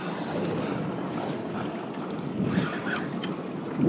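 Wind buffeting the microphone over open sea water sloshing against a kayak hull: a steady rush, a little louder about three and a half seconds in.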